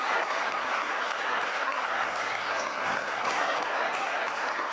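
A small crowd of spectators clapping after a table tennis point, many irregular claps with no common beat.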